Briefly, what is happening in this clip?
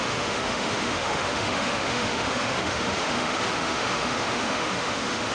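Rain falling steadily, an even hiss without breaks or changes.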